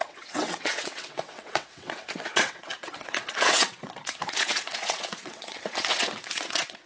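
A cardboard blind box being handled and opened, and the foil bag inside it crinkled and pulled open by hand: dense, irregular crackling and rustling, loudest about three and a half seconds in.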